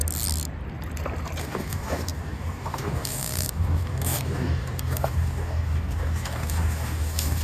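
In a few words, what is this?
clothing rustle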